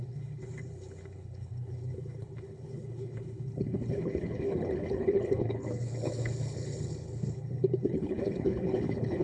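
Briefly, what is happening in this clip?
Underwater sound of a diver breathing through a regulator.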